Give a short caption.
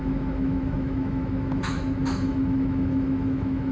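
Inside an Alstom NS-93 rubber-tyred metro car running at steady speed: a constant low rumble with a steady whine.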